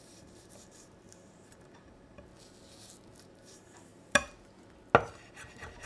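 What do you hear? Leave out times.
Chef's knife chopping garlic cloves on a bamboo cutting board: two sharp knocks.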